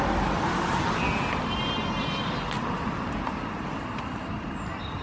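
Steady outdoor background noise, like distant traffic, slowly fading, with a few short high chirps between about one and two and a half seconds in.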